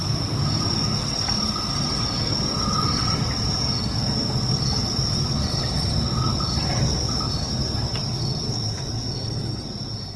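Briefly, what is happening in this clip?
Night crickets chirping.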